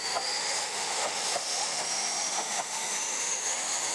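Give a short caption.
Homemade jet engine running loud, its turbine whine climbing steadily in pitch the whole time as the engine speeds up. Under the whine is a steady rush of combustion with irregular crackles.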